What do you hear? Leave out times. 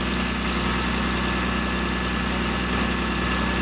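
Fire engine's motor running steadily as it drives the pump feeding the hose onto a burning car.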